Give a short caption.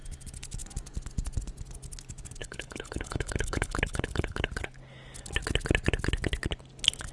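ASMR hand sounds: fingers and palms rubbing and fluttering fast close to the microphone, making a dense, rapid crackle of rubbing and scratchy clicks.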